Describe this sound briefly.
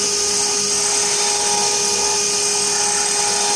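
JET wood lathe running with a steady whine while a flat chisel cuts the spinning wooden lure blank.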